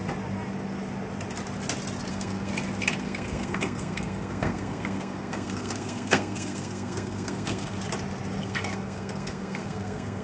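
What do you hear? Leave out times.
Electric roller sugarcane juice press running with a steady motor hum while sugarcane stalks are fed through its steel rollers, with scattered sharp cracks as the stalks are crushed.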